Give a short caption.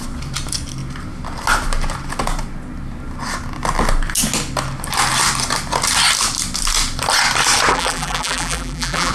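Hockey card packs being opened by hand: the wrappers crinkle and tear in irregular bursts, with light clicks of handling.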